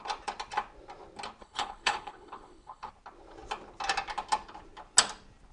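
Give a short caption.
7/16 wrench working a steel brake line's fitting into a brake hose.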